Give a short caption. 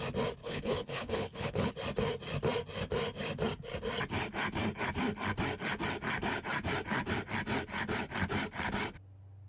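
Sparse knife cuts and scrapes in wood.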